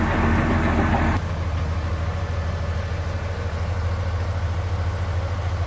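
Heavy earthmoving machine's diesel engine running with a steady, fast low throb. About a second in, the sound turns abruptly duller.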